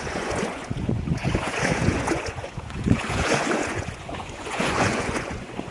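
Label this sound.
waves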